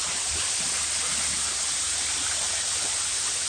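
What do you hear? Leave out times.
Small river flowing with a steady, even rush of water.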